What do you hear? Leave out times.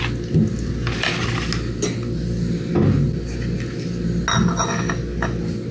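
Kitchen utensils and dishes clinking and knocking: about half a dozen separate light clinks.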